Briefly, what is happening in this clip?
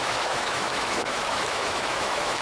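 Shallow, fast stream rushing steadily past the ice edge, an even water noise.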